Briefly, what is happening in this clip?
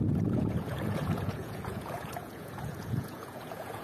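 River water rushing and sloshing around someone wading mid-stream, with a low rumble of wind on the microphone.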